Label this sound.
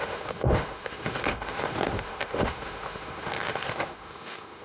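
bag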